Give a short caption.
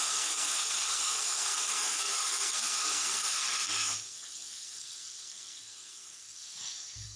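Pressure cooker whistling as its weight lifts: loud hissing blasts of steam.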